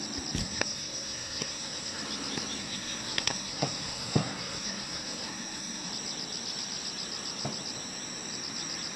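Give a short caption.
Insects chirping steadily in a high, pulsing trill, under sharp pops from distant fireworks bursting.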